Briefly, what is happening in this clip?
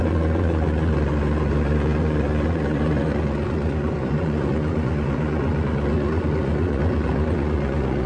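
Large diesel engine running steadily just after starting.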